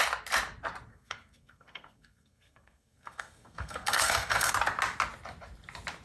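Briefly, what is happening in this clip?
Puppy nosing and pawing a plastic Dog Brick puzzle feeder: irregular clicks and clacks of its plastic sliders and lids, with louder clattering bursts now and then as she works the kibble out.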